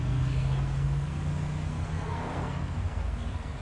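A steady low mechanical hum, like a motor running, whose tone shifts slightly about halfway through.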